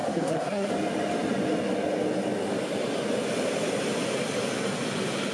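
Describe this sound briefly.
A metre-gauge RhB electric locomotive, a Ge 4/4 III, hauling a passenger train past.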